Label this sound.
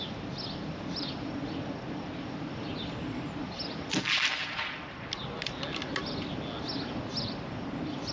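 air rifle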